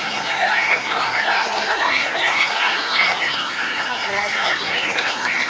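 White-rumped shamas singing in a contest field, many birds at once: a dense, unbroken mix of overlapping whistles, chirps and quick rising and falling notes.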